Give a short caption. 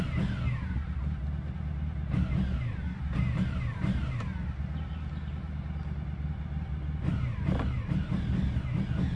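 Large touring motorcycle on low-speed manoeuvres, its engine pitch rising and falling again and again as the throttle opens and closes.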